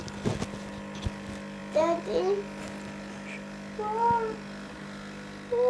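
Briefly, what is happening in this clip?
Bosch Tassimo Style pod coffee machine's pump humming steadily while it dispenses the espresso shot into the milk of a latte.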